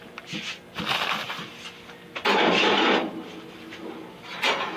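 Household handling noises: two short rustling bursts, the louder one about halfway, and a single sharp knock near the end, over a faint steady hum.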